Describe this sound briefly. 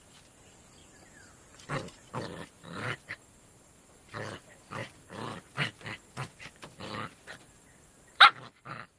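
A puppy play-growling in short bursts while wrestling with a cat.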